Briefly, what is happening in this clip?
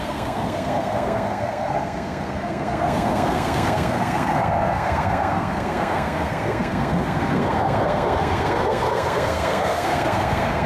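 Distant military jet engines passing overhead, a steady rushing rumble that grows gradually louder.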